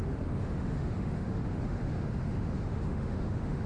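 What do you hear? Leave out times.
Beechcraft Bonanza S35's engine and propeller running steadily in flight, mixed with heavy slipstream rush on a microphone mounted under the wing.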